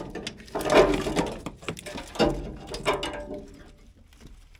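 Old truck wiring harness being pulled and dragged out of the engine bay: wires and brittle plastic loom rustling, crackling and scraping against metal. It comes in bursts about a second in and again around two and a half seconds, then dies down near the end.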